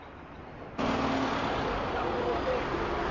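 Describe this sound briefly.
City street traffic.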